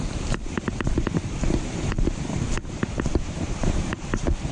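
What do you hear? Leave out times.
Walking on a dirt-and-gravel trail: footsteps with many sharp clicks and knocks from a camera clipped to a backpack chest strap jostling at each step, over a steady low rush of noise on the microphone.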